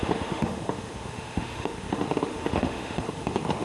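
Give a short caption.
Aerial fireworks display.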